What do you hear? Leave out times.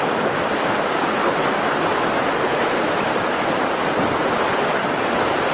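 River rapids: fast white water rushing over and around boulders, a steady, unbroken rush of water.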